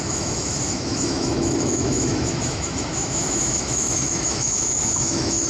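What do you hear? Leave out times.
Cicadas singing steadily in the trees over a low background rumble.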